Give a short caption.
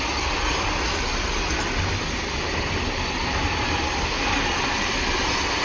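Rheingold express passenger coaches rolling past.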